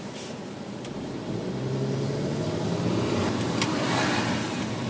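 Car engine heard from inside the cabin, getting louder as the car accelerates about one and a half seconds in, with a brief rush of road noise around four seconds in.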